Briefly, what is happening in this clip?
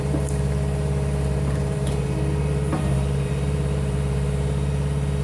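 Cat 262D skid steer's diesel engine running steadily.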